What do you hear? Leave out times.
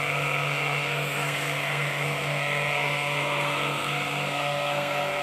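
Pressure washer running steadily, its motor and pump giving a constant hum under the hiss of the water spray.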